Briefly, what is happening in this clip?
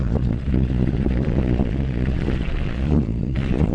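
Wind buffeting the action camera's microphone as a mountain bike is ridden at speed down a rocky gravel trail, mixed with the rolling noise of the tyres on the dirt.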